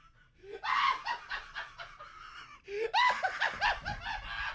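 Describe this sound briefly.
A man laughing hard in long bursts. The laughter breaks down into a fading run of short, quick laughs.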